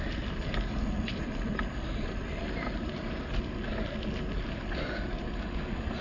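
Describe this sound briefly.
Motor vehicle under way: steady engine, tyre and wind noise.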